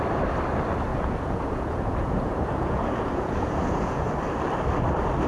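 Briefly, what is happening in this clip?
Small waves washing and splashing against the rocks of a breakwater, a steady rushing wash that swells and eases, with some wind rumbling on the microphone.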